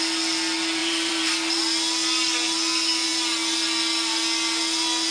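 Oscillating cast saw, with its dust-extraction vacuum hose attached, running steadily against a forearm cast as it cuts through it: a steady mid-pitched hum over the rushing hiss of the vacuum. The upper tones shift about a second in.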